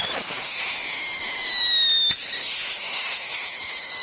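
UFO flying-spinner fireworks whistling: a loud, high whistle that slowly falls in pitch. About two seconds in, a sharp crack cuts it off, and a new whistle starts high and falls again.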